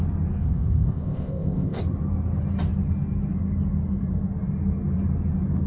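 Steady low hum and rumble inside a moving cable car gondola, with two short clicks about one and a half and two and a half seconds in.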